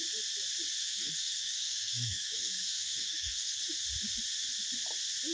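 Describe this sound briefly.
Steady chorus of insects, an even high-pitched hiss that does not change, with faint, scattered short low sounds beneath it.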